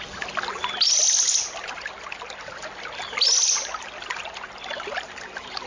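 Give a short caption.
Olive-winged bulbul (kapas tembak) singing its harsh, rough 'masteran' call.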